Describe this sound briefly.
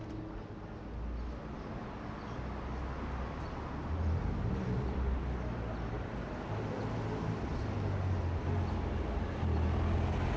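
Porsche 911 Carrera GTS flat-six engine running at low revs in city traffic.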